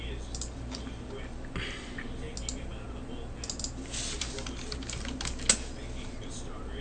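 Computer keyboard typing, irregular keystrokes and clicks, over a steady low hum.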